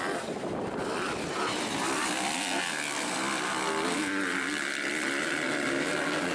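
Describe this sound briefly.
Engines of two 250cc motocross bikes racing on a dirt track, their pitch rising and falling as the riders open and close the throttle.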